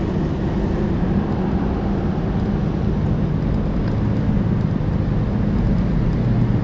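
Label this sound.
traffic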